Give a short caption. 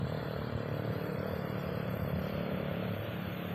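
A steady low engine hum from an unseen motor, over an even outdoor hiss.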